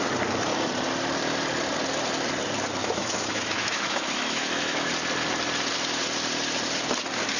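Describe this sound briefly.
ATV engine running while being ridden, its revs dipping and climbing again a few times, over a steady rushing noise.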